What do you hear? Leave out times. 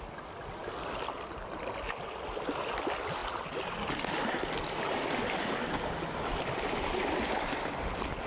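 Steady rushing noise of wind and small waves at the water's edge, with wind buffeting the microphone in uneven low gusts.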